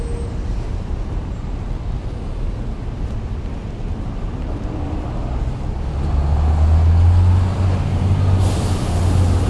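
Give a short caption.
Wet city street traffic.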